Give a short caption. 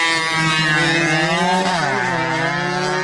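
Small-capacity motorcycles in a drag race, their engines revving hard at once, each climbing in pitch and dropping back at every gear change as they accelerate away.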